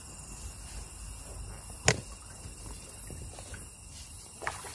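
Night insects chirping high and thin in regular pulses, with one sharp click or knock about two seconds in and a softer one near the end.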